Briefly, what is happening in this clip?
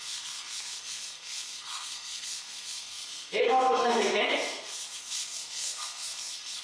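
Chalkboard eraser wiping a chalkboard clean in rapid back-and-forth strokes, a dry rasping rub.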